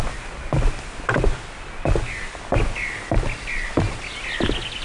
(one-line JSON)
{"title": "hoscheid, wooden staircase", "date": "2011-06-05 19:34:00", "description": "Steps down a wooden staircase in the wood on the Hoscheid Klangwanderweg - sentier sonore.\nHoscheid, hölzerne Treppe\nSchritte hinunter auf einer hölzernen Treppe im Wald beim Klangwanderweg von Hoscheid.\nHoscheid, escalier en bois\nDes bruits de pas sur un escalier de bois en forêt, sur le Sentier Sonore de Hoscheid.\nProjekt - Klangraum Our - topographic field recordings, sound objects and social ambiences", "latitude": "49.94", "longitude": "6.07", "altitude": "319", "timezone": "Europe/Luxembourg"}